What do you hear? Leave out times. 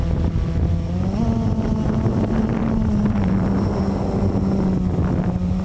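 Blade 350 QX quadcopter's electric motors and propellers buzzing, heard from the camera on board, the pitch rising and falling again and again as the throttle changes.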